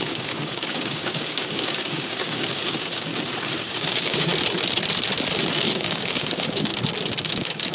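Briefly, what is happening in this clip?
Heavy rain pelting a car's windshield and roof, heard from inside the moving car as a dense hiss full of individual drop hits.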